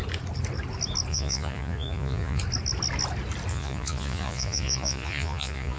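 Wind rumbling on the microphone, with a bird repeating quick runs of four high chirps every second and a half or so.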